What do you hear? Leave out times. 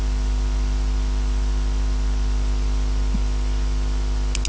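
Steady electrical mains hum.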